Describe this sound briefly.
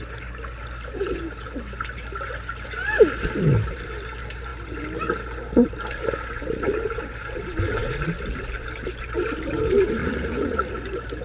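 Water heard from below the surface by a submerged camera: muffled, irregular sloshing and bubbling from swimmers moving overhead.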